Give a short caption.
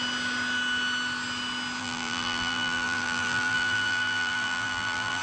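Radio-controlled MD900 scale model helicopter hovering, its motor and rotors giving a steady whine over a rushing whoosh.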